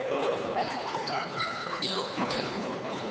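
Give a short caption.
Indistinct voices of players and spectators echoing in a sports hall.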